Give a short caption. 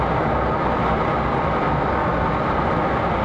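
Steady rush of airflow inside the cockpit of a Schweizer 2-33 training glider under aerotow, with a low rumble that comes and goes.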